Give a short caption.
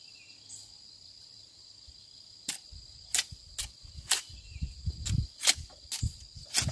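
Irregular sharp snaps and clicks in clusters.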